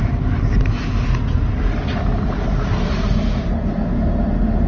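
Steady low rumble of a vehicle, with a hissing noise over it that swells and then stops about three and a half seconds in.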